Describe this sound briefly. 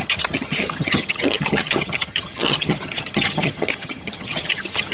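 A person eating rice and curry with his fingers: faint, irregular chewing and mouth clicks, with small clicks and scrapes of fingers mixing food on a steel plate.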